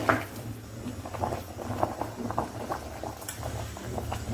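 Watery rice and hyacinth-bean mixture boiling in an open pressure cooker, with many small irregular bubbling pops and a spoon stirring through it at first.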